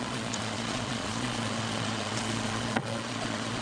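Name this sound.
knife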